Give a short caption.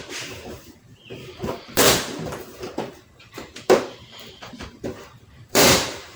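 Plastic retaining clips of a Samsung LED TV's back cover snapping loose as the cover is pulled up off the chassis.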